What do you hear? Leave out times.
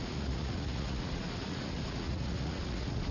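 Girlevik waterfall close by: the loud, steady rush of water cascading down the rocks, heavy in the low end.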